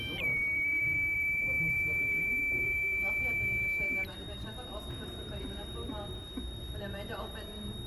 Salon Petra - happy birthday, almost
aufrey, die plastikblume des schreckens, leidet an stimmverlust. happy birthday knapp über der schwelle des zivilisationsrauschens
Berlin, Germany